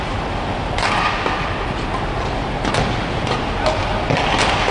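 Badminton rackets striking a shuttlecock during a doubles rally: several sharp hits one to two seconds apart, over steady background noise in the hall.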